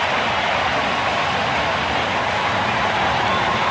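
Baseball stadium crowd noise, steady and even, right after a home-team double.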